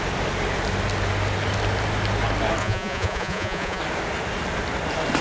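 Steady rushing noise of paddlewheel aerators churning the pond water, with a low hum that is stronger during the first half.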